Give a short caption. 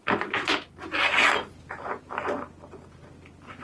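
Hand-working small pocket-knife parts on a wooden workbench: irregular scraping and rubbing strokes of a small metal tool against metal and wood, with a few light metallic clinks.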